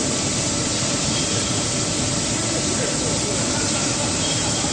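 Steady, loud, even din of an automatic powder coating line's machinery running, a continuous rushing noise like large fans or blowers.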